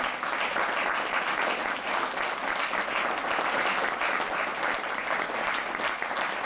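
A small seated audience applauding steadily, many hands clapping at once.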